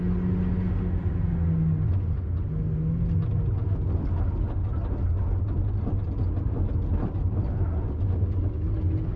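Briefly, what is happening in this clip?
Turbocharged Mazda MX-5 four-cylinder engine driven hard on track.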